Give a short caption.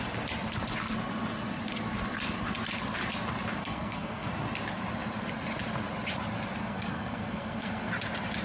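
Shiba Inu playing with a soccer ball on a hardwood floor: scattered clicks of claws on the wood and light metallic jingling.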